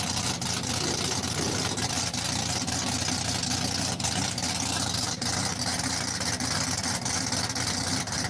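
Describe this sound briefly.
First-generation Chevrolet Camaro drag car's engine running at a steady idle while staging.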